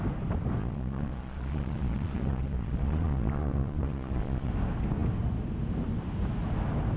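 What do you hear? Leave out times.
Steady, heavy wind buffeting the microphone on the open deck of a moving river boat, with water rushing past the hull underneath.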